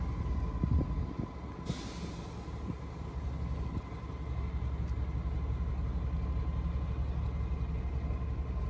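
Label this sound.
diesel locomotive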